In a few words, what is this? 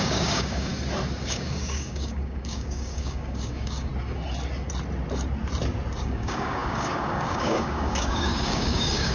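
mortar scraping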